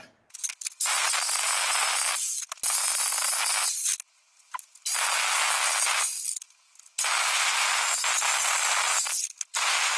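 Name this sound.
jigsaw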